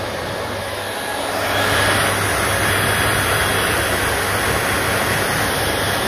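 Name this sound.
hair dryer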